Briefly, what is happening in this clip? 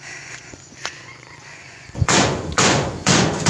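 A few faint clicks.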